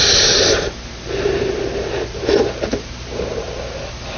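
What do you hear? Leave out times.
Close-up eating sounds.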